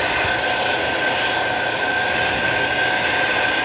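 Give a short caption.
Hot-air rework station blowing a steady hiss of hot air at low fan speed onto a laptop graphics chip, heating it to reflow its solder joints through the flux, with a faint steady high whine.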